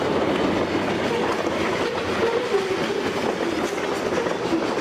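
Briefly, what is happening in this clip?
Freight locomotive's multi-note air horn blowing three blasts.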